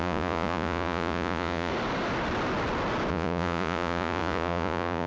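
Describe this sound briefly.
Heavy wind noise buffeting the EKEN H9R action camera's built-in microphone while riding a scooter.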